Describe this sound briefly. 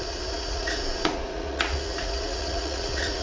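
Jewelry laser welder running with a steady hum and firing scattered single pulses, each a sharp click, on a hollow gold earring during a smoothing pass that homogenizes the repair.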